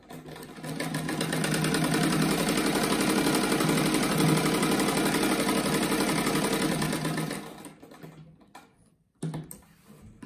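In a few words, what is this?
sewing machine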